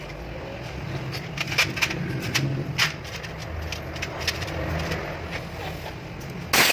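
Sharp clicks of alternator parts and tools being handled, over a low steady hum, then one loud short clatter near the end.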